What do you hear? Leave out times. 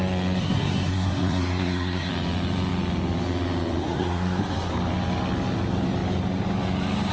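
Citroën 2CV air-cooled flat-twin engines of racing amphibious craft running steadily at speed, their pitch wavering now and then as they lap the water.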